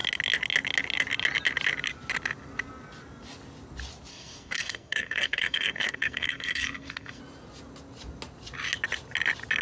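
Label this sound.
carbide burr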